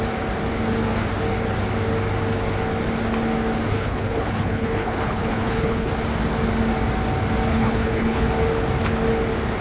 lipari harbour - ferry arrives
NAVE car ferry boat arrives in harbour of lipari
Lipari ME, Italy, 19 October 2009, 11:30